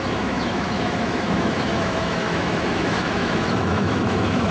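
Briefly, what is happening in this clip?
New-generation Dacia Sandero hatchback driving up and past, its engine and tyre noise growing steadily louder as it approaches.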